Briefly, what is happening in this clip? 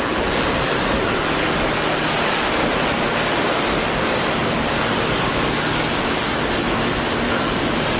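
Outboard motors of boats running through rough inlet water, a steady engine drone under a heavy wash of waves and spray.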